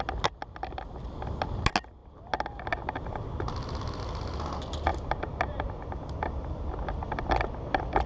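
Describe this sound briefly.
Scattered sharp snaps and clicks of airsoft gunfire and BB hits over a steady low rumble.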